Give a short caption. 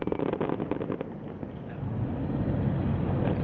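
Fireworks bursting.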